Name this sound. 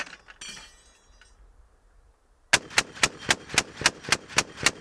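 machine gun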